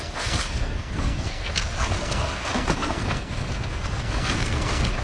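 Hardtail mountain bike descending a rooty dirt trail, heard from a handlebar camera: a steady low rumble of wind buffeting the microphone and tyres on the ground, with frequent small clicks and rattles from the bike over bumps.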